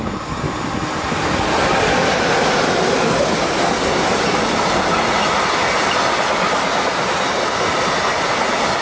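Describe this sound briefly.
Freight train of stake and tank wagons rolling past on the station's through track: a steady rumble with the clickety-clack of wheels on the rails.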